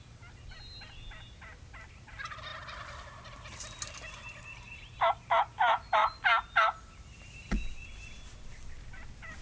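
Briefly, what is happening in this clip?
Rio Grande wild turkey toms gobbling.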